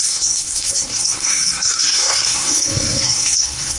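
Egg-dipped bread slices shallow-frying in a little hot oil in a frying pan: a steady sizzle with fine crackling.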